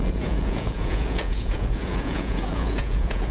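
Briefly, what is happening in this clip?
Steady noise of a moving passenger train heard from an open-air car, with wind buffeting the microphone and scattered sharp clicks.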